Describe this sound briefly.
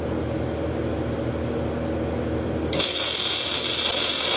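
MIG welding arc.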